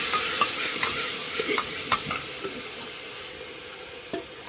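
Food sizzling in a pan and being stirred, with a few sharp clicks of a utensil against the pan. The sizzle fades gradually.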